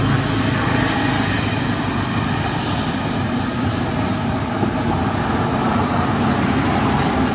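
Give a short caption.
Road traffic: a motor vehicle's engine running with a steady low hum.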